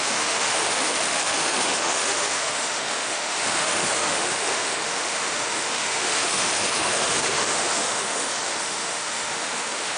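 Small Baltic Sea waves breaking and washing up on a sandy beach: a steady hiss of surf that swells twice, about one and a half seconds in and again about seven seconds in.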